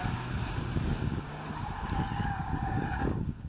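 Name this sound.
car tyres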